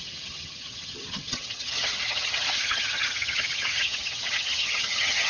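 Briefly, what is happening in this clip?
Fish pieces frying in hot mustard oil in a steel kadhai.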